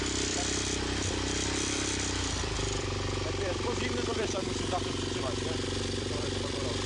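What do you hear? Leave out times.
Suzuki LT-Z400 quad's single-cylinder four-stroke engine running steadily at low revs.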